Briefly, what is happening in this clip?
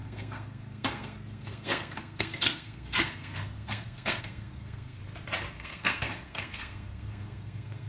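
Metal parts pan being knocked and banged to shake loose debris.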